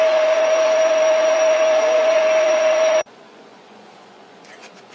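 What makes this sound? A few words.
electric motor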